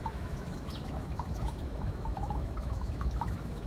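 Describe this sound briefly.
Chickens foraging: soft, scattered clucks now and then, with small ticks and rustles from pecking and scratching in the leaf litter.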